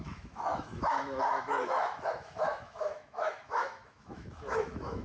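A dog barking in a quick run of short barks, about three a second, stopping briefly about four seconds in, then one more bark near the end.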